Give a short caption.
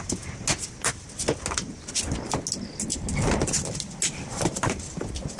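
Irregular clicks, knocks and light rattles of hands and tools working on plastic parts under a car's bonnet, scattered through the whole stretch with no steady rhythm.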